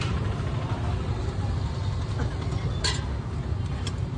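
Steady low rumble of street and traffic noise, with a few short sharp clinks of steel utensils about three seconds in and again about a second later.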